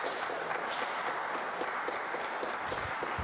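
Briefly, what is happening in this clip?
Audience applauding.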